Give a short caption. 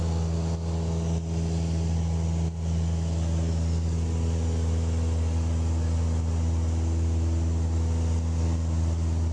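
Single-engine high-wing light aircraft's piston engine and propeller running steadily in flight, heard from inside the cabin as a loud, even drone.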